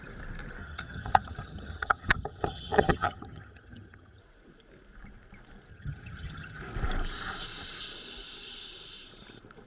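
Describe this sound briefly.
Scuba diver breathing through a regulator underwater.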